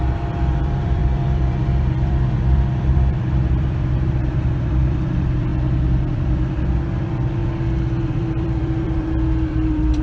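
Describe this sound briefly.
Branson 5025C compact tractor's diesel engine running steadily while driving along a lane.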